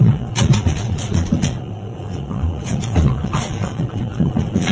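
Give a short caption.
Cavalier King Charles Spaniels scrambling and jumping up at plastic storage bins: an irregular run of claw clicks and scratches, with a few short whimpers.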